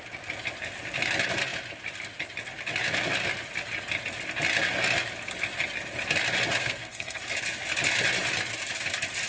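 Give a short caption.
Small cement mixer turning a load of gravel, the stones rattling and clattering around inside the steel drum in a repeating swell, with a few sharper clinks along the way.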